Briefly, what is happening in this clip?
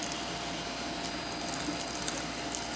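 Shark vacuum cleaner running over carpet, mic'd close, its motor and brushroll making a steady whine while beads, buttons and grit crunch and rattle as they are sucked up, with a few sharper crunches scattered through.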